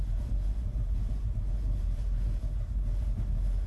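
Deep, steady bass rumble of a movie soundtrack played loud through a Klipsch R10SW subwoofer refitted with a Martin Logan Dynamo 700W driver. It is turned up to just below the point where it distorts.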